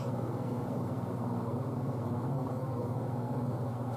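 Steady low hum of room tone with no distinct events.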